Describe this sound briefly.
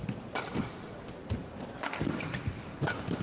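Badminton rackets striking a shuttlecock in a rally.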